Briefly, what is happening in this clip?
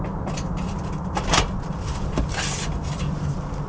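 Scattered taps, knocks and scrapes of hand work fitting counter flashing at a brick chimney, heard over a steady low rumble.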